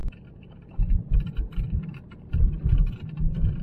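Car driving over a rough unpaved track, heard from inside the cabin: from about a second in, irregular low bumps and rattles ride over the engine noise.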